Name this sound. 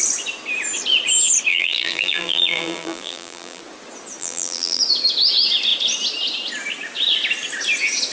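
bird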